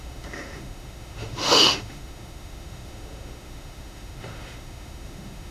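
A person sneezes once, a short loud burst about one and a half seconds in.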